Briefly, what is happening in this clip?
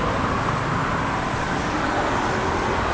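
Street traffic with cars passing close by.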